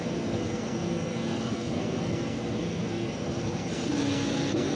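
NYC subway car humming steadily at close range. About four seconds in, a new steady tone and a hiss join the hum, and a single sharp click follows just after.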